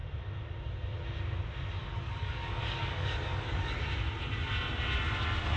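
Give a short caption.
Airbus A350-941 airliner's twin Rolls-Royce Trent XWB turbofans running as it rolls along the runway past, a deep rumble with a steady whine and hiss.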